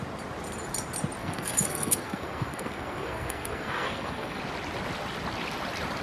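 Dog's collar tags jingling in a few short bursts between about a half and two seconds in, over the faint steady rush of a creek. A soft spoken "hi" near the end.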